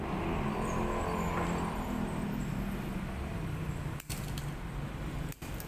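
A steady low motor hum, swelling slightly over the first couple of seconds, with a few faint clicks near the end as wires are handled at a plastic wall switch.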